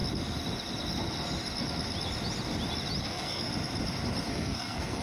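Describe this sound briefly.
DD51 diesel-hydraulic locomotive hauling Hoki 9500 limestone hopper wagons, approaching from a distance.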